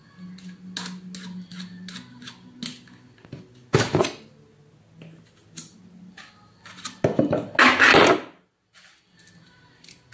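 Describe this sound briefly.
Hand food prep on a kitchen counter: an irregular run of light clicks and knocks from cutting and handling zucchini, with a few louder clatters.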